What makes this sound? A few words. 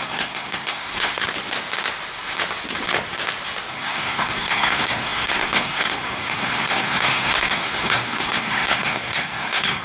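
firework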